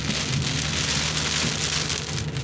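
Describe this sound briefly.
Heavy rain pelting the car's roof and windshield, heard from inside the cabin as a dense, steady hiss, over the low drone of the moving car.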